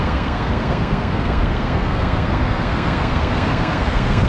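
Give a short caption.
Steady wind buffeting the microphone, mixed with the rush of ocean surf breaking against the cliffs.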